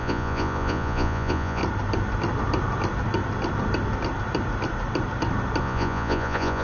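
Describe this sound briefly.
Mechanical movement of a 1930s Oswald carved wooden owl clock ticking steadily and evenly.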